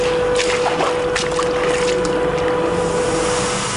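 Footsteps splashing through shallow water on a flooded tunnel floor, a few slow steps, over a steady hum.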